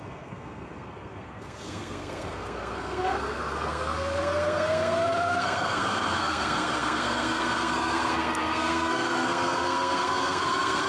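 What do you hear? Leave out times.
Steady low hum of traffic and a city bus idling alongside.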